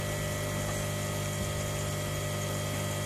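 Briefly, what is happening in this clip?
Steady electric hum of a saltwater aquarium's pump equipment, the air pump driving a homemade protein skimmer, with a strong low tone and several higher overtones.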